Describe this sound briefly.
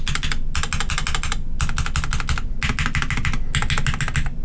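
Typing on a Geonworks Frog TKL mechanical keyboard with lubed Cherry MX Black Hyperglide linear switches in an aluminium plate, under XMI Cadet keycaps: runs of keystrokes broken by short pauses.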